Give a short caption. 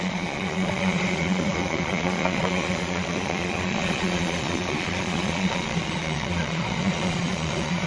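Container freight train approaching and running through, its wagons rumbling and clattering over the rails.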